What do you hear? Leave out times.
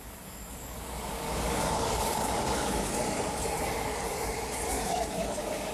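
An electric multiple-unit passenger train passing through at speed.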